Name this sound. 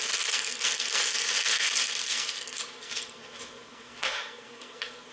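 packaging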